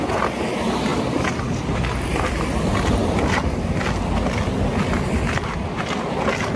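Footsteps of a person walking, about two steps a second, over a steady low rumble.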